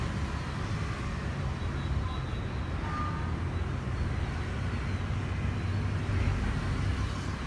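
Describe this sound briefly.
Steady low background rumble of outdoor ambience.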